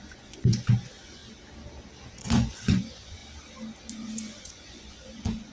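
Wire cutters clicking and snipping at the black rubber jacket of an RG6 coaxial cable as it is stripped back to the braided mesh: a string of short, sharp clicks at uneven intervals, the loudest pair about two and a half seconds in.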